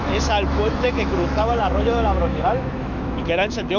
Adelfas, Madrid, Madrid, Spain - Pacífico Puente Abierto - Transecto - 03 - Calle Seco con Avda. Ciudad de Barcelona
Pacífico Puente Abierto - Transecto - Calle Seco con Avda. Ciudad de Barcelona
7 April, 19:00